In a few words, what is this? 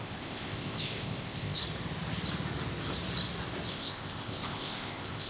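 bird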